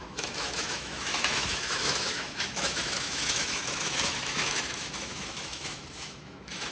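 Tissue paper inside a sneaker box rustling and crinkling as it is unfolded and pushed aside by hand, easing off near the end.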